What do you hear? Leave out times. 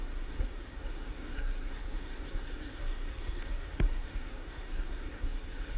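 Low rumble of wind and movement noise on the microphone of a camera carried along at a brisk walking pace.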